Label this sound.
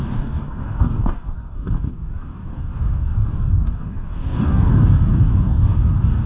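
wind noise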